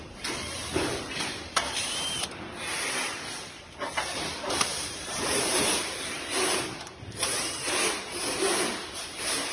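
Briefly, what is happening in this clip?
Cordless drill-driver running in many short bursts, driving screws into a sheet-metal housing, with handling knocks and rattles between bursts.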